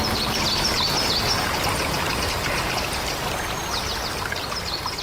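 Woodland ambience: small birds chirping in quick, high, downward-sweeping notes over a steady rushing hiss, the whole fading slowly down.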